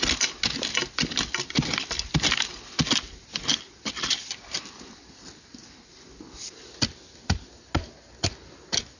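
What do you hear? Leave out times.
A hand tool striking again and again in sharp chopping strokes.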